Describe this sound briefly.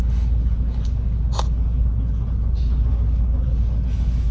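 Steady low room rumble.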